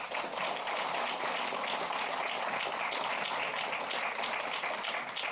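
Audience applauding, a steady patter of many hands that starts at once and dies away at the end.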